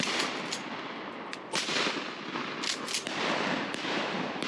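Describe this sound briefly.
Shotgun fire from duck hunters.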